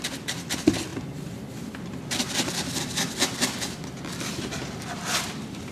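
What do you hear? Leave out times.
A paintbrush scrubbing paint onto a craft pumpkin's textured surface in quick, repeated back-and-forth strokes, the bristles rubbing and scratching.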